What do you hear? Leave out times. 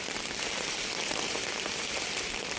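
Steady rain: a constant hiss with many sharp, separate drops tapping on a surface.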